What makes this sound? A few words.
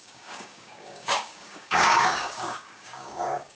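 dog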